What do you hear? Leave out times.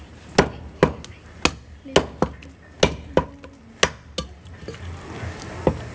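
Heavy butcher's knife chopping goat meat on a wooden log chopping block.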